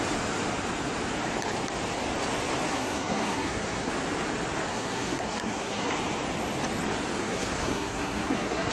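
Tsunami floodwater surging and churning through a harbour, a steady heavy rush of turbulent water. A few short sharp knocks stand out about one and a half seconds in and again a little past halfway.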